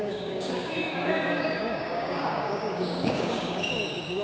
Carrer dAlmoines, Bellreguard, Valencia, Spain - Partida de Pilota
Recorded on the internal mics of a Zoom H2n.
The last few minutes of a match of Pilota.